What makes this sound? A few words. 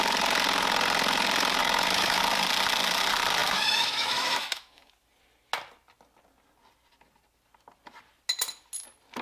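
impact driver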